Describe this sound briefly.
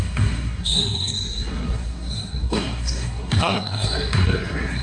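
Basketball game on a hardwood gym court: the ball bouncing as it is dribbled and passed, short high sneaker squeaks, and players' indistinct shouts, echoing in a large hall.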